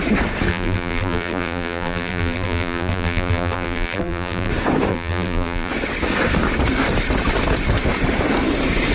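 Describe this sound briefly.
Mountain bike descending a rough trail at race speed: tyres on dirt and rock, with the chain and frame rattling in a constant dense clatter over a steady rumble.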